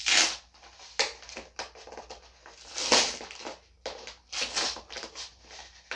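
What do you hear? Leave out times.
Cardboard book-wrap mailer being torn and pried open by hand: irregular ripping and crinkling.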